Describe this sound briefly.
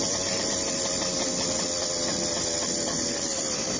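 100cc two-stroke bicycle engine kit running under way on a motorized bicycle.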